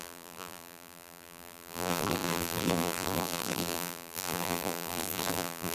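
A Labrador puppy and a golden retriever scuffling on a sofa in play: paws scrabbling and scratching at the blanket and cushions, a burst of rustles and sharp scrapes starting about two seconds in and carrying on more weakly.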